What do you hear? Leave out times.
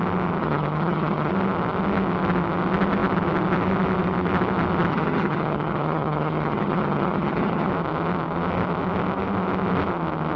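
Quadcopter's electric motors and propellers, heard from the camera mounted on the craft: a loud, steady buzzing hum whose pitch wavers slightly up and down with throttle changes in flight, with a rush of air over it.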